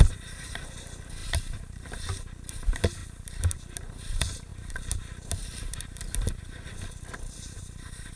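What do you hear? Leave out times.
Skis scraping over packed mogul snow, picked up by a helmet-mounted camera. Irregular thumps and knocks come as the skier hits and absorbs the bumps.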